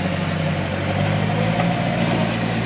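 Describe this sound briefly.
Diesel engines of a Case 580 backhoe loader and a loaded Hino dump truck running.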